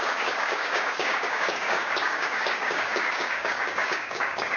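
A roomful of people applauding steadily, many hands clapping, at the close of a speech.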